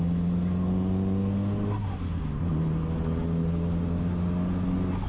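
Turbocharged Nissan SR20DET four-cylinder accelerating, heard inside the car's cabin: the engine note climbs slowly through a gear, drops at an upshift about one and a half seconds in, climbs again and drops at a second upshift near the end. Each shift comes with a brief high blow-off valve release.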